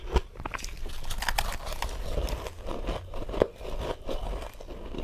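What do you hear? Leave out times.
Close-miked crunching and chewing of mouthfuls of shaved ice dusted with matcha powder: a dense, steady run of crisp crackles.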